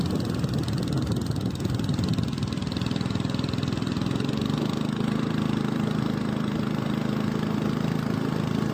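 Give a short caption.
Small boat engine running steadily as the wooden boat moves across the lake.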